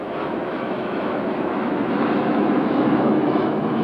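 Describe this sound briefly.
An airplane flying over.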